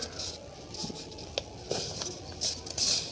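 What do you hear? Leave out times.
Sheet of coloured paper rustling softly in scattered short bursts, with a few light clicks, as it is folded and creased by hand.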